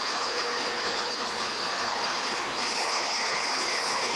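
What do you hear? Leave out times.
ScotRail Class 170 Turbostar diesel multiple unit moving slowly along the platform: steady diesel and wheel noise with a high whine.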